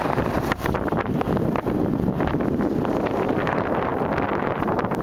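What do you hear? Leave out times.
Wind buffeting the microphone and the rush of sliding over packed snow on a ski slope.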